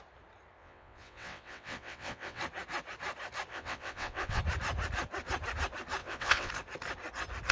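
Hand saw cutting through a downed birch pole in quick, even strokes. The sawing starts about a second in and grows louder.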